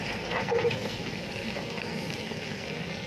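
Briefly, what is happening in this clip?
Diesel engine of a JCB backhoe loader running steadily under load while the backhoe bucket digs and scrapes through rocky soil.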